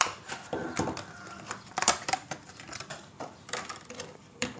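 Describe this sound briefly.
Clear plastic blister packaging crackling and clicking as it is pulled open and handled, a string of irregular sharp clicks and crinkles.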